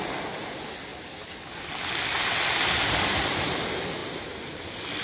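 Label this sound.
ocean waves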